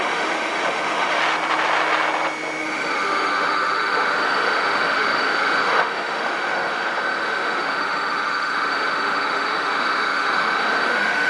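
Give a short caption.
Wind rushing over the onboard camera of a Multiplex EasyStar RC plane as it glides with the motor off.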